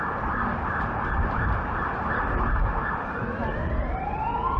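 Emergency vehicle siren going by in a fast up-and-down yelp, then switching about three seconds in to a slow wail that climbs in pitch.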